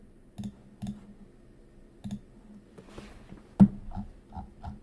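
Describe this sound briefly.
Scattered clicks of a computer keyboard and mouse, about seven over the stretch.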